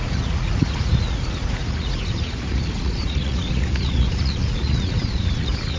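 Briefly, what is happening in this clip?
Wind rumbling on the microphone.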